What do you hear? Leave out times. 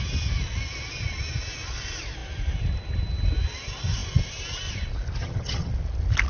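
CR18P Trail Hunter RC crawler's small electric motor and drivetrain whining as it crawls through shallow water and wet leaves, the whine rising and falling in pitch with the throttle, over a steady high tone and a low rumble, with a few short clicks.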